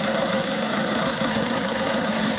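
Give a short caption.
Peugeot 207's 1.6 HDi DV6ATED4 four-cylinder turbodiesel idling steadily, heard close up in the open engine bay.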